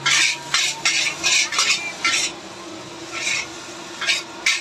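Metal spatula scraping and clanking against a wok in quick strokes, about two or three a second, with a brief pause around the middle, as fried rice is stirred and tossed.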